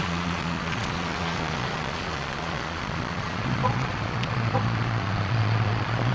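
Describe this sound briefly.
2004 Mazda3's four-cylinder engine idling steadily through a Mazdaspeed3 cat-back exhaust with a race pipe in place of the catalytic converter: a low, even hum.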